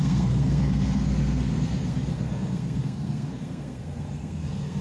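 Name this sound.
rumble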